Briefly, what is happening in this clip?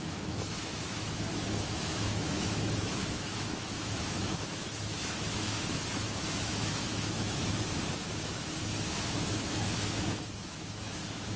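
Boat engine running steadily under way with a low hum, under wind buffeting the microphone and water rushing past the hull.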